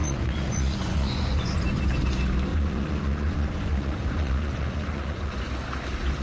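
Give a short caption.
Shallow creek water running over a rocky riffle, a steady rush with a strong low rumble, with a few faint clicks here and there.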